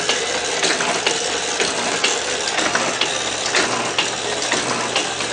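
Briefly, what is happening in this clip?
FORD benchtop metal shaper running under its electric motor, the ram stroking back and forth, with a steady hum and a constant clatter of frequent sharp mechanical clicks.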